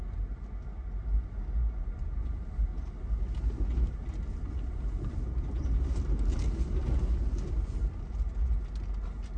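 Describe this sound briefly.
Jeep driving down a snowy, icy trail: a steady low engine and tyre rumble, with scattered small knocks and rattles.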